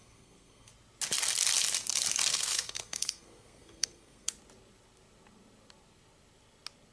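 Plastic food packaging crinkling loudly for about two seconds as it is handled, followed by a few short, sharp ticks.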